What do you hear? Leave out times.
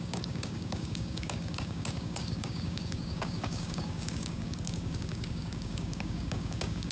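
Wood campfire crackling with irregular sharp snaps that come in clusters, mixed with light knocks of lemongrass being cut and smashed with a wooden pestle, over a steady low hum.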